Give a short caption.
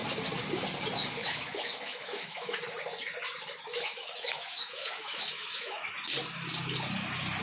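Water trickling and splashing into a small garden fish pond.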